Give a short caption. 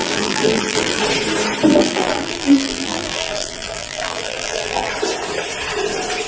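Tap water pouring steadily into a plastic bucket, splashing as it fills.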